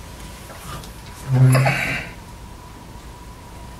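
A brief wordless vocal sound from the man, a short grunt-like murmur about one and a half seconds in, over quiet room tone with a faint steady high tone.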